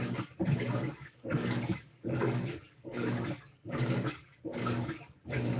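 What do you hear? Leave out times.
Whirlpool WTW4816 top-load washer in its rinse stage.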